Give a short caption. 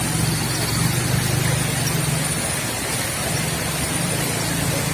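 Motorcycle engine running steadily at low speed.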